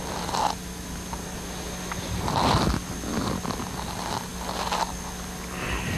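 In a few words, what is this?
body movement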